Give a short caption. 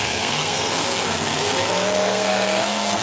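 Demolition derby cars' engines revving and running together, their pitch swinging up and down as they ram each other.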